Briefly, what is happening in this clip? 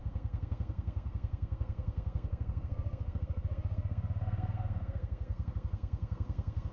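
Motorcycle engine running while the bike is ridden along a rough dirt forest track. The engine note rises and falls again and again as the throttle is opened and eased.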